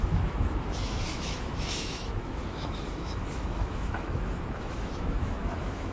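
Short scuffing and rubbing noises close to the microphone, several a second, over a low steady city rumble.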